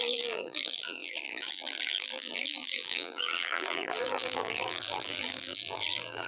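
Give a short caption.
A flock of budgerigars chattering and chirping without pause, a dense mix of many short high warbles and squawks overlapping.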